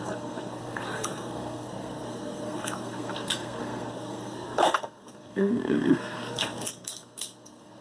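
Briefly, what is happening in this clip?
Cooked king crab leg shell being cracked and pulled apart by hand.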